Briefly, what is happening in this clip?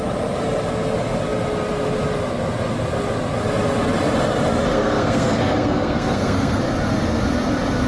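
Diesel engines of heavy Hino trucks labouring up a steep dirt hill.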